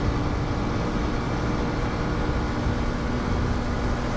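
Motorcycle under way at a steady pace: the engine's steady hum over a dense rumble of wind and road noise, with no change in speed.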